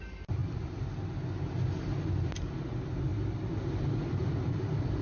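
Steady low road rumble inside a moving car on a highway, with a single sharp click about two and a half seconds in. It starts abruptly about half a second in, cutting off the passing of an Amtrak California bilevel passenger train.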